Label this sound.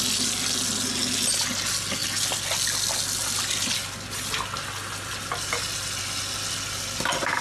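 water tap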